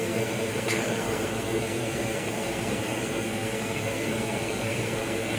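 Steady fan-like hum and hiss, with a faint click about half a second in.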